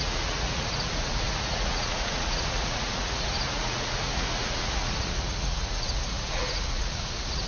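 Outdoor field ambience: a steady low wind rumble and hiss, with faint high chirps every second or so.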